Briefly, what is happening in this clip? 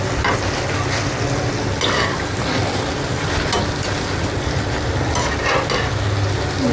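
Doughnuts frying in shallow oil in a nonstick frying pan, a gentle steady sizzle. A metal skewer taps and scrapes against the pan now and then as the doughnuts are turned and threaded onto it.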